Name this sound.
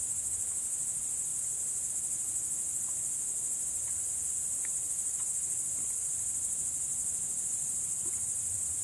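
insects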